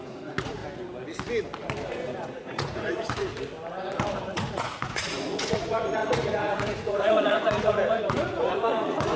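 Basketball bouncing on a sports-hall floor, a series of irregular thuds with hall echo, amid overlapping voices.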